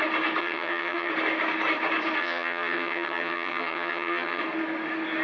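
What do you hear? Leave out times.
Boxing-arena crowd applauding, a dense, even patter of many hands clapping with crowd noise mixed in, over a steady hum.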